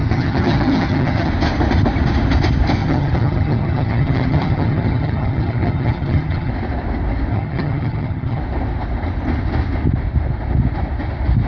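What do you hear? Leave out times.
A freight train's empty steel hopper wagons rolling away, their wheels clicking and clacking over the rail joints.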